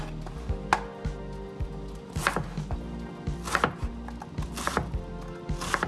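Chef's knife dicing an onion on a wooden cutting board: sharp knocks of the blade striking the board, irregular and roughly one a second, with fainter cuts in between.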